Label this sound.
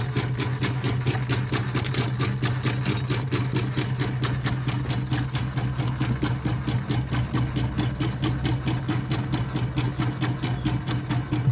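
model steam engine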